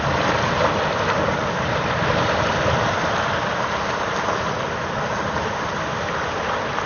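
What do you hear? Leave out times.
Wind buffeting the microphone in uneven gusts over a steady rushing harbour noise, with a faint steady machinery hum beneath.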